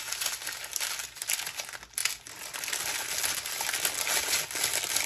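Packaging crinkling and rustling as it is handled, in a run of small irregular rustles with one sharper click about one and a half seconds in.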